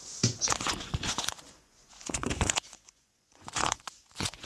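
Plastic wrapping of an L.O.L. Surprise toy ball being torn open along its zip strip, crinkling and tearing in about four bursts.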